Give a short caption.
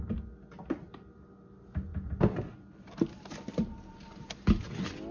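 Bags and containers of dry ingredients set down on a kitchen counter one after another: irregular knocks and thuds, with plastic packaging crinkling now and then.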